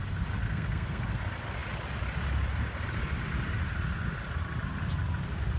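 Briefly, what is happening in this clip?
Congested road traffic of jeepneys and motorcycles: their engines run together as a steady low rumble, heard from close alongside.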